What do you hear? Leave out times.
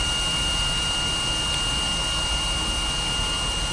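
Sharp EC-KR1 cordless stick vacuum running at a steady suction, a whooshing airflow with a thin high motor whine, its paper dust bag packed full. It is drawing air up a clear tube and holding up a ball, still pulling firmly with the full bag.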